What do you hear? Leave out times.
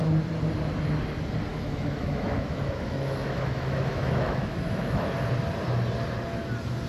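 A formation of KAI KT-1B Woongbi single-engine turboprop trainers droning as they fly past, the engine tone slowly falling in pitch.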